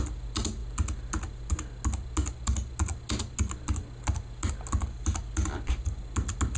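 Fast typing on a slim low-profile computer keyboard: a quick, irregular patter of key clicks, several a second, over a steady low hum.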